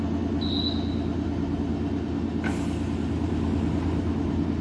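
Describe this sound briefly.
Kotoden 600-series electric train, a former Nagoya subway car, standing at a platform with a steady low electrical hum.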